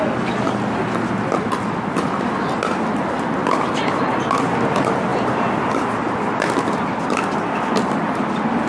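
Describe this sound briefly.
Pickleball paddles hitting the hollow plastic ball: sharp pocks scattered across the courts.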